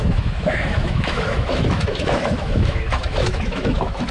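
Wind buffeting the microphone over the sound of choppy water against a small boat's hull, with scattered knocks and splashes.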